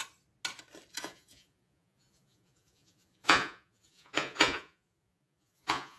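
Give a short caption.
Metal spatula cutting through a browned cauliflower gratin and scraping and knocking on the bottom of a glass baking dish. It makes a dozen or so short strokes.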